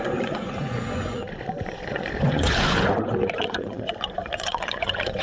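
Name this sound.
underwater water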